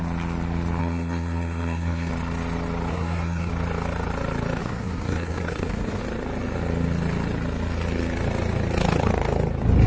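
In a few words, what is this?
helicopter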